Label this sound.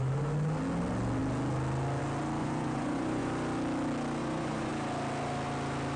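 car engine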